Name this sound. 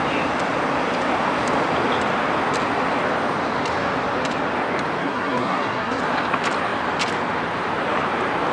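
jet engine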